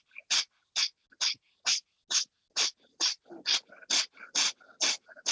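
Rapid, forceful breaths through the nose, about two a second. Each is short and sharp, with a quiet gap between, like the pumped exhalations of a yoga breathing exercise such as kapalabhati.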